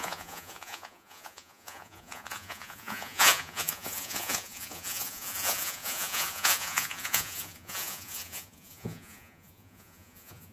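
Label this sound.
plastic wrapper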